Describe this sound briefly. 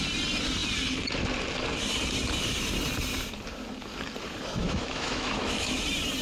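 Ibis Ripmo v2 full-suspension mountain bike riding a dirt and rocky singletrack: tyres rolling on dirt and gravel with frequent knocks and rattles as it goes over stones, and stretches of brighter rattle that come and go.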